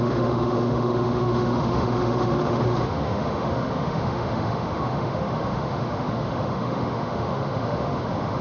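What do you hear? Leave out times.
A steady mechanical hum with several held tones over an outdoor rumble.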